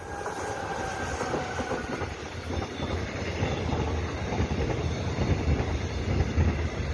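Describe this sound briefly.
Seven-car Mugunghwa-ho passenger train hauled by an electric locomotive, passing close by. The wheel-on-rail rumble builds as it arrives.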